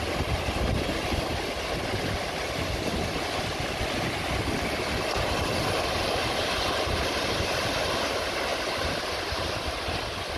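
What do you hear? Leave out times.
Small Gulf waves breaking and washing up the sand in a steady, uneven hiss, with wind rumbling on the microphone.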